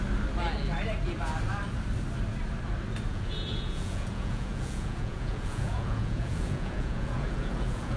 Soundscapes > Urban
Street Ambience, Bangkok, Thailand (Feb 22, 2019)
Urban soundscape recorded in the streets of Bangkok, Thailand, on February 22, 2019. Captures the noise of traffic, pedestrians, street vendors, and the general city atmosphere.
ambience, Bangkok, field, noise, pedestrians, recording, Thailand, traffic, urban, vendors